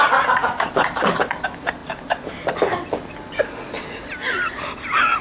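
A man laughing hard: loud pulsing laughter at first that trails off into short breathy gasps and faint squeaky wheezes.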